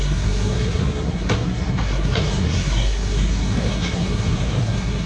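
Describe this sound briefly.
Sany SY215C excavator's diesel engine running steadily under load, with a tone that wavers in pitch as the boom and bucket work and scattered metallic knocks and clanks. The sharpest knock comes late, with the sound dipping briefly after it.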